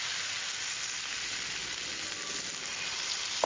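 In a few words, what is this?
frying batter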